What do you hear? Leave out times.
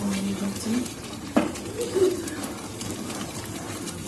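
Thick creamy paneer gravy bubbling and sizzling in a nonstick pan while a wooden spatula stirs it, with a few sharp knocks of the spatula against the pan.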